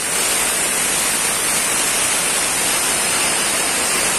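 DeWalt D28730 chop saw's abrasive cut-off wheel grinding through a steel bar under load: a loud, steady, hissing grind with a strong high edge.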